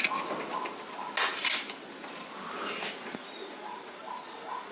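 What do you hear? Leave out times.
Ghee melting in a hot nonstick kadhai on a gas burner: faint crackling over a steady low hiss.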